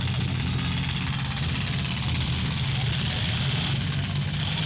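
Demolition derby cars' engines running loud and steady together, with a dense low engine sound under a broad noisy wash.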